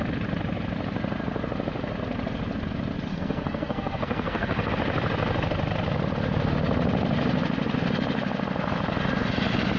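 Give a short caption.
Two RAF Chinook tandem-rotor helicopters flying toward the microphone, the rotors beating rapidly over a steady high whine.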